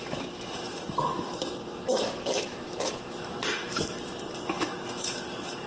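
Plastic squeeze bottle of barbecue sauce being squeezed over a crock pot of shredded meat: a series of short squirts of sauce and clicks of the bottle and cap.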